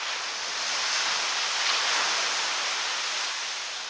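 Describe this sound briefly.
Ocean surf breaking and washing up a sandy beach.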